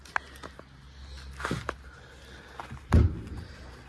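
Travel trailer's exterior storage compartment door being swung shut, with a few light clicks and knocks before it closes with one loud slam about three seconds in.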